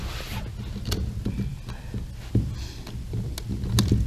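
Hand handling noises from a plastic bulkhead fitting and PEX pipe being worked through a hole in a plastic tank wall: scattered small clicks, knocks and scrapes over a low steady rumble.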